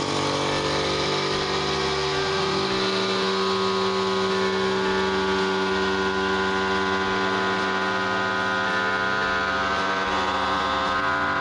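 VEVOR 2-900F8 oil-free 900 W air compressor running steadily as it fills its empty 8-litre tank, its hum deepening slightly about two and a half seconds in. Near the end it cuts off at 8 bar with a brief hiss.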